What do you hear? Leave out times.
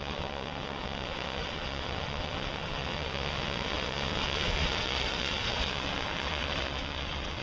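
Land Rover Discovery wading through a flooded, muddy trail: engine running and water washing around the wheels, with wind noise on the microphone.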